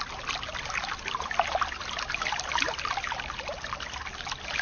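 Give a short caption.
A dense patter of small water splashes and dribbles from live fish thrashing in a drag net held in shallow river water as fishermen sort them by hand.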